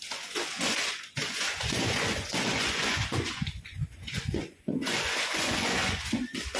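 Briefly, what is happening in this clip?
Clear plastic film wrapping on a cardboard box crinkling and tearing as it is pulled off by hand, in irregular bursts.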